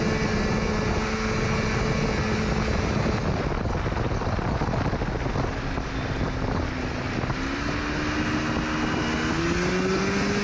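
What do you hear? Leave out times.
Engine-swapped go-kart's Yamaha Phazer two-stroke twin snowmobile engine pulling hard down the road, its note holding steady for stretches.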